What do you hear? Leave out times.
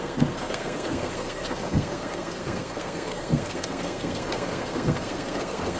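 Steady rain noise.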